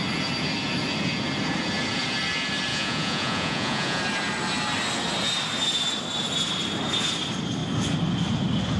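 Air Force One, a four-engine Boeing 707 (VC-137C) jet, taking off at full thrust: its turbofans give a loud rushing sound with a high whine that slides gradually lower in pitch through the second half as the plane rolls past and lifts off.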